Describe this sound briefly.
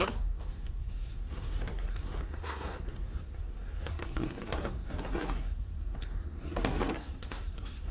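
Pencil scratching along rough-sawn timber in a series of uneven strokes, tracing a chalk line against a straightedge.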